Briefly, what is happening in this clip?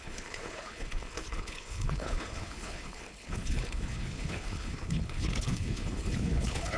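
Downhill mountain bike riding over a rough trail.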